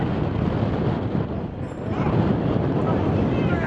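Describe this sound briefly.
Football match sound from the pitch.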